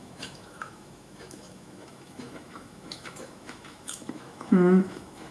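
A person quietly chewing a mouthful of oatmeal porridge with fruit and nuts: soft mouth sounds and scattered faint clicks, with a short hummed 'mm' about four and a half seconds in.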